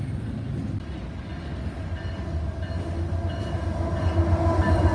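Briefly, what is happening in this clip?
Diesel freight locomotives rumbling past on the track, with a steady low engine and wheel drone. An approaching locomotive sounds its air horn.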